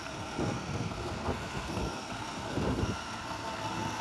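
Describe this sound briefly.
Truck engine idling steadily.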